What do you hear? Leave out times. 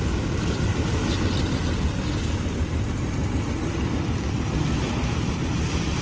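A small four-wheel tractor's diesel engine runs steadily under load while driving a rear-mounted corn-stalk shredder through harvested corn stubble.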